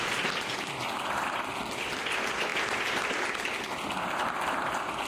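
An audience in a hall applauding steadily, many hands clapping at once.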